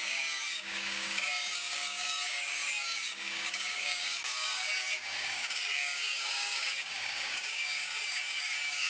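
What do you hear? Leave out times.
Angle grinder grinding a steel knife blank: a steady hiss of the abrasive disc on metal over the motor's whine, which wavers in pitch as the load changes. Several brief dips come as the disc is eased off and set back on the steel.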